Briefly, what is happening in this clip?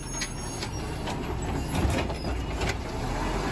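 Automated side-loader garbage truck running while its mechanical arm grabs and lifts a wheeled trash cart, with a steady low engine rumble and several sharp knocks and clanks.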